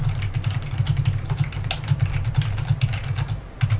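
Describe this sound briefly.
Fast typing on a computer keyboard.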